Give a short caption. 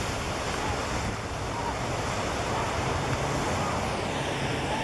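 Ocean surf breaking on a sandy beach, a steady rushing wash, with wind buffeting the microphone.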